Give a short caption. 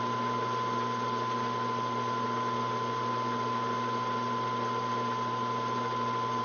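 Metal lathe running steadily under a single-point threading cut on a steel rifle barrel: an even hum and whine from its motor and gearing, with no change in pitch or level.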